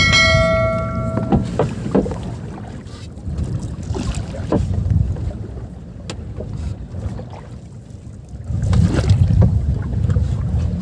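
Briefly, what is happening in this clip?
Wooden boat being poled along a river: a low rush of water and wind against the hull.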